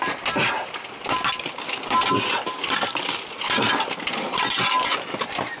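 Steel chisel chipping hard old cave ice: an irregular run of sharp metallic clinking strikes, two or three a second, with the scrape and crunch of ice breaking away.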